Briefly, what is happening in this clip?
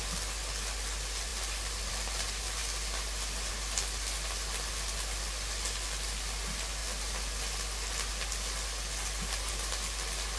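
Chicken and vegetable mince frying without oil in a ceramic-coated frying pan: a faint, steady sizzle with scattered small pops.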